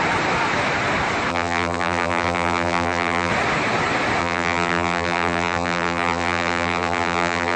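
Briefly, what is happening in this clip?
Steady, loud rush of a muddy flash-flood torrent.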